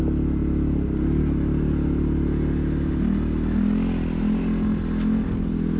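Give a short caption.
CFMoto 450S ATV engine running steadily as the quad rolls along a dirt track.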